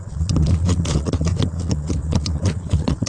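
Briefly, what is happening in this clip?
Bicycle and camera mount rattling and knocking as the bike rides over rough ground: a fast, irregular clatter with low wind rumble on the microphone.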